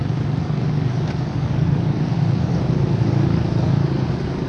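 Engine idling steadily, a low even hum.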